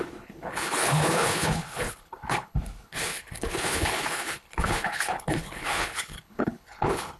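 Cardboard packaging handled by hand: a long scrape as the box is opened, then rustling and tapping as the inner tray, a fabric pouch and a paper leaflet are moved, with a sharp knock about seven seconds in.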